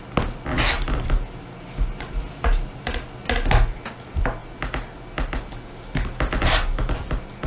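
A rotary cutter slicing through layers of cotton fabric along an acrylic ruler on a cutting mat, trimming excess corners off sewn quilt pieces. There are several short rasping cuts at irregular intervals, mixed with light taps and thumps as the ruler and fabric pieces are moved and set down.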